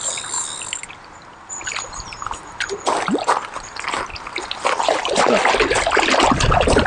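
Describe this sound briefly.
Water splashing and trickling in irregular bursts.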